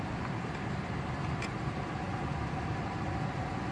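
Truck engine idling steadily close by, a low even rumble, with a single sharp click about one and a half seconds in.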